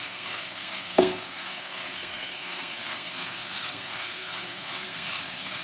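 Sliced onions and green chillies frying in hot oil with a steady sizzle, stirred with a steel spatula. The spatula knocks against the metal pan twice near the start, the second knock the loudest sound.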